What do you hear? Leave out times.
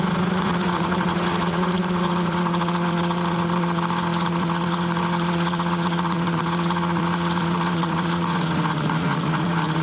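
Electric motors and propellers of a multirotor drone humming steadily in flight, heard from its onboard camera with a rush of air noise.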